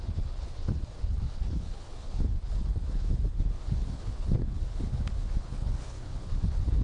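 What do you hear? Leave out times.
Wind buffeting the camera's microphone.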